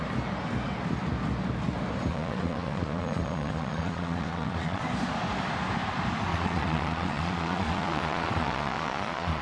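Football stadium crowd noise, a steady roar of many fans that swells slightly about halfway through as the attack nears goal.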